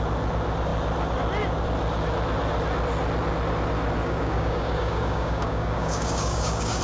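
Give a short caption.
A large engine running steadily with an even, unchanging hum.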